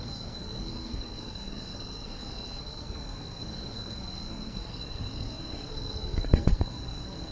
Soundscapes > Nature
Loud cricket and motorcycle
Recording crickets in backyard of my house in Columbus Ohio and motorcycle revs in background. Recorded by me zoom h1 essential
Motorcycle, revving